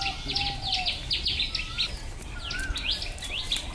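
Small birds chirping: a quick run of short, sharp, falling chirps, with a few softer, lower whistled notes among them.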